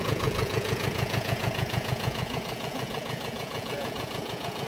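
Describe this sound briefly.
Two-cylinder engine of a Valpadana 20.26 4RM motoagricola idling steadily with an even, rapid pulse.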